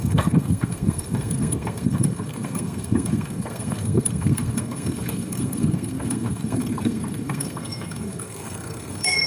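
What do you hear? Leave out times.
Bicycle being ridden: a continuous low, uneven rumble of tyres and rattling parts, with many small clicks.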